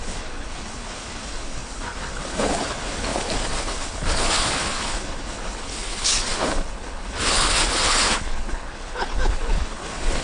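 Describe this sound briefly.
Front-wheel-drive sedan's engine revving as its front tyres spin and churn in packed snow and slush, trying to pull out of a snowbank. The noise comes in several louder surges.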